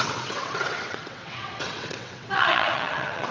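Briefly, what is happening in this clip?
Pickleball paddles striking a hard plastic pickleball during rallies.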